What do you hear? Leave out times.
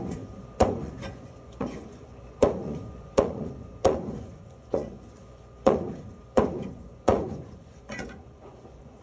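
A steady hiss.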